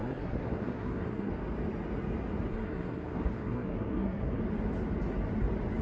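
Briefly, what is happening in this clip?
Steady low rumble of a New York subway train, an R46 pulling out of the station and running off into the tunnel.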